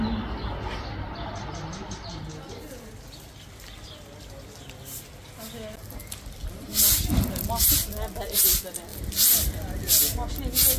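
Long straw broom sweeping a paved surface in brisk, regular swishing strokes, about one and a half a second, starting a little past halfway. Before that only a low, quiet rumble.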